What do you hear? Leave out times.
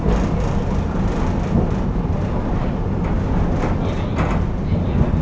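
Tram running along its tracks, heard from on board: a steady low rumble of wheels and running gear on the rails, with a few brief sharper rattles or clacks.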